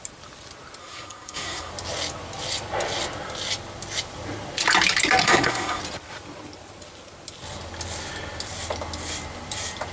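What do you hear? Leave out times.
Single-edge OneBlade Genesis safety razor scraping through lathered stubble in short strokes.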